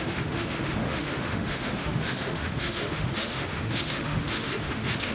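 Van de Wiele carpet weaving loom running at full speed: a loud, steady, rapid rhythmic clatter of the weaving strokes over a dense mechanical rumble.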